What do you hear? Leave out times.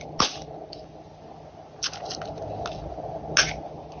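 Small plastic cases clicking open and snapping shut, with sharp clicks scattered irregularly, and sequins and glitter shaken out of them into glass trays. A faint steady hum runs underneath.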